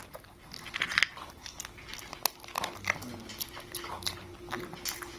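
Chihuahua/Pomeranian mix eating from his bowl right at the microphone: chewing with irregular sharp crunches and clicks, several a second.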